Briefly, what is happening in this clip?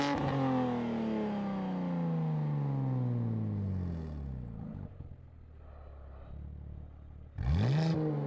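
BMW G80 M3's S58 twin-turbo inline-six revved at a standstill through an aftermarket exhaust.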